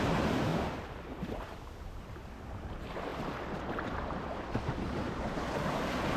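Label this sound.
sea waves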